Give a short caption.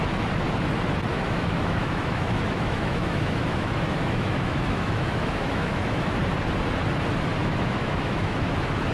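Steady rushing of a waterfall, an even noise of falling water that does not change.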